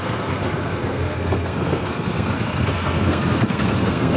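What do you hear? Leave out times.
Diesel tourist railcars (JR Shikoku Iyonada Monogatari, KiRo 47) rolling slowly past close by, diesel engine running with a steady low hum, slowly getting louder as the cars go by.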